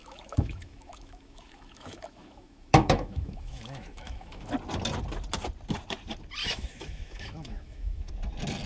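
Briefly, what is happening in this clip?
A hooked catfish being brought in beside a boat and lifted out of the water over the gunwale.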